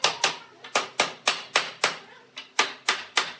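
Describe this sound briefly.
Hammer knocking the glued joints of a pine frame together.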